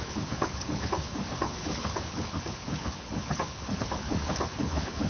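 A run of faint, irregular clicks, several a second, from the Daewoo Matiz's rear drum brake self-adjuster as the brake pedal is pressed. Each click is the adjuster lever stepping the ratchet wheel on the strut, spreading the new brake shoes out toward the drum.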